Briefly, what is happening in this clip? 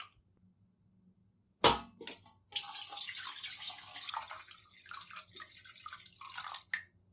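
Hand disassembly of an old pressed-steel kitchen scale: a run of sharp metallic clicks and snaps from pliers and parts, light rattling, and one loud knock.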